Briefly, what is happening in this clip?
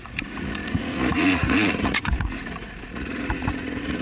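Off-road dirt bike engine revving up and down over and over as it is ridden.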